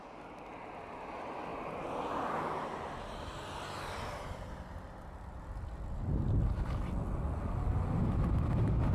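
A road vehicle passing by, its hiss swelling and fading around two and a half seconds in. Then wind buffets the microphone, growing louder as the electric bike pulls away from a standstill and gathers speed.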